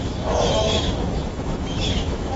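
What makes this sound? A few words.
songbird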